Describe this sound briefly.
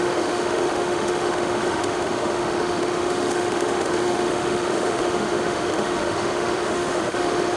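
A steady machine-like hum with an unchanging pitch over a constant hiss.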